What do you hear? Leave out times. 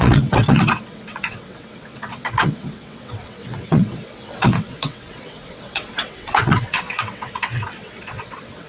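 Typing on a computer keyboard: scattered key clicks.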